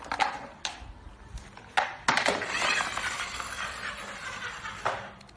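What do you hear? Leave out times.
Green plastic toy military jeep handled with a few sharp clacks.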